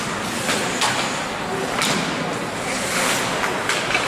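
Ice hockey play: skates scraping across the ice and a few sharp clacks of sticks on the puck over a steady rink hubbub.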